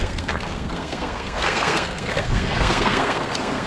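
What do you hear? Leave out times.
Kayak being paddled through choppy sea: paddle blades splashing and water washing around the hull, with wind rumbling on the microphone.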